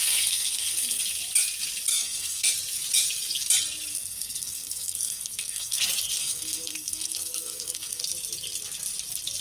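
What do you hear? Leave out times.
Fish pieces sizzling in hot oil in a metal wok, a steady hiss, with a steel spatula clinking and scraping against the pan in several runs of sharp clicks as the pieces are turned and lifted out.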